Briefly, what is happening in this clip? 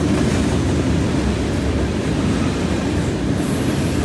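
Freight train cars, tank cars and covered hoppers, rolling past close by.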